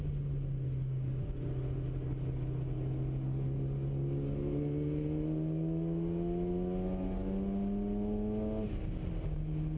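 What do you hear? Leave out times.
Mazda RX-7's two-rotor rotary engine heard from inside the cabin under hard track driving.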